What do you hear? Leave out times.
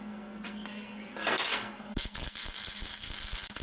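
Welding arc tacking steel bracket pieces together: a short burst of crackle.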